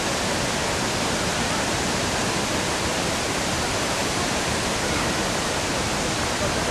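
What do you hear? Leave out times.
Steady loud rushing of a large waterfall, water pouring down many tiers.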